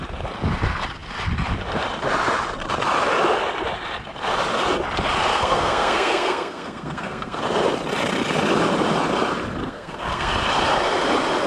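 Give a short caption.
Skis carving and scraping over a groomed, hard-packed piste, turn after turn.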